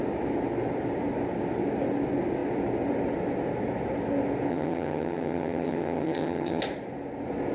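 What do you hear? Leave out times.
Steady background din of a billiard hall.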